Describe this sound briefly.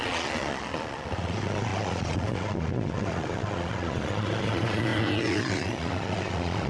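Steady engine hum and road noise of a moving motor vehicle, heard from on board.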